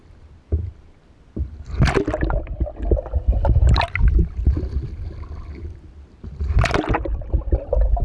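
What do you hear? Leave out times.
Water splashing and gurgling as a kayaker capsizes and rolls the kayak back up, the paddle sweeping through the water.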